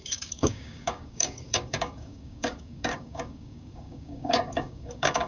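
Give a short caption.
Irregular sharp metallic clicks and clinks, some in quick clusters, from a ratchet spanner and an adjustable spanner working two nuts jammed together on a mini lathe's tool-post stud.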